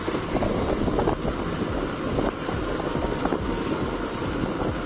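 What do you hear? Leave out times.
Motorcycle running along a street, engine and road noise steady.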